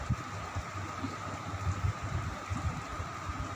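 Onions and spice paste sizzling in oil in a metal wok: a steady frying hiss with a steady high hum under it and a few dull low knocks from the metal spatula.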